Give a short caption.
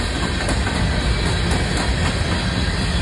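Freight train of open-top hopper cars rolling past close by.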